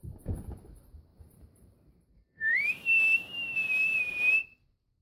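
A person whistling to call a dog: about halfway through, one note slides up and is held, wavering slightly, for about two seconds over a rustling hiss. A low thump comes about half a second in.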